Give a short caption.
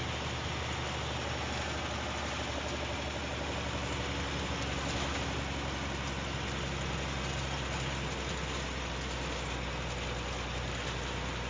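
Truck's diesel engine running steadily under way, heard from inside the cab with road and cab noise.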